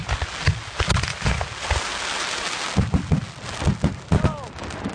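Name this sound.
fireworks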